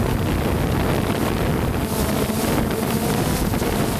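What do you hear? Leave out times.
Multirotor drone's motors and propellers humming steadily in flight, heard from the on-board camera, with wind rushing over the microphone.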